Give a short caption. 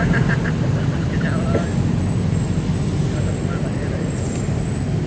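Steady low rumble of distant road traffic.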